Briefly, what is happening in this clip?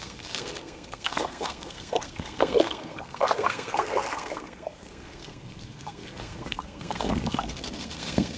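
Shallow creek water splashing and sloshing in irregular spurts.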